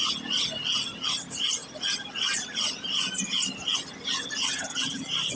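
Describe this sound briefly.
Spinning reel being cranked to retrieve a lure.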